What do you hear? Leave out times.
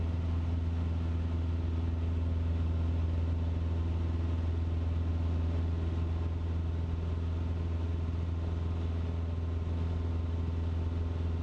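Cessna 150's four-cylinder Continental O-200 engine and propeller droning steadily in flight, heard inside the cabin.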